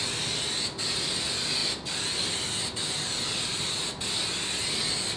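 Aerosol can of gloss black appliance epoxy spraying in a steady hiss, broken by a short pause about once a second.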